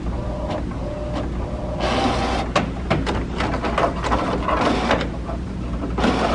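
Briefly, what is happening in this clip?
Canon PRO-300 inkjet photo printer working.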